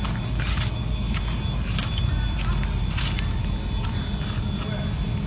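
Footsteps on an asphalt road: faint, irregular scuffs and taps over a steady low rumble.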